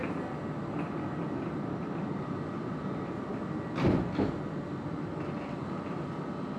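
EMR Connect electric train at a station platform, giving a steady hum. Two short thumps come close together about four seconds in.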